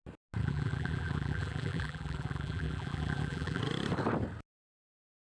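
Motorcycle engine running while riding, recorded close on the bike. The engine note dips about one and a half seconds in and rises near the end, then cuts off abruptly.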